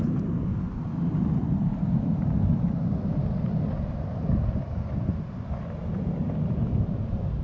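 Wind buffeting an action camera's microphone: a steady, gusting rumble, with the wash of ocean surf beneath it.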